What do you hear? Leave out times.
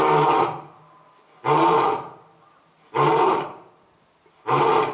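Male lion roaring bout: nine deep calls.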